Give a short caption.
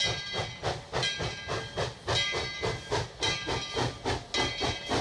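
Tweetsie Railroad No. 12, a narrow-gauge Baldwin 4-6-0 steam locomotive, pulling away with its exhaust chuffing in a quickening beat.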